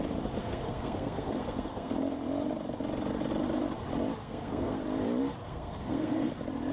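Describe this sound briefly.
Dirt bike engine revving hard while being ridden along a twisting trail: the note rises in repeated bursts under throttle and drops away each time the throttle is closed.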